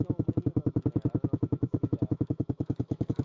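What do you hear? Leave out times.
Hawk 250 motorcycle's single-cylinder four-stroke engine running steadily at idle, heard at the muffler outlet as an even, unbroken run of exhaust pulses.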